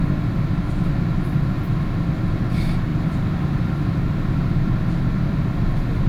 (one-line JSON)
{"title": "Kongjiang Road, Yangpu District - Line 8 (Shanghai Metro)", "date": "2013-11-26 14:58:00", "description": "from Middle Yanji Road Station to Anshan Xincun Station, Binaural recording, Zoom H6+ Soundman OKM II", "latitude": "31.28", "longitude": "121.52", "altitude": "17", "timezone": "Asia/Shanghai"}